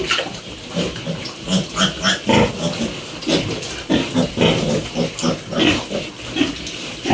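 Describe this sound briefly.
Pigs giving short, irregular grunts and squeals.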